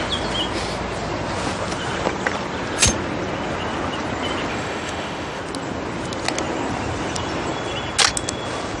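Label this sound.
outdoor ambience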